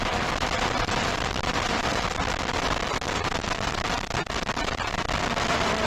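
DJI Phantom quadcopter's motors and propellers in flight, picked up by its onboard camera: a loud, steady rushing noise with a dense crackle all through it.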